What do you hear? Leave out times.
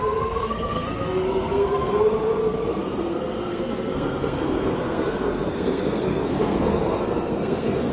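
New York City Subway Kawasaki R211A train pulling out of a station.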